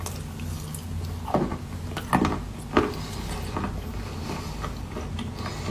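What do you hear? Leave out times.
A person chewing a mouthful of Volyn clay chalk paste with the mouth closed: quiet, small mouth clicks.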